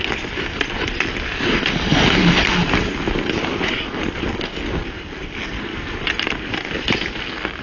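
Ice hockey skates scraping and carving across the ice, with sharp clacks of sticks and puck scattered through it; the scraping grows louder with a flurry of clacks about two seconds in, and one more sharp crack comes near the end.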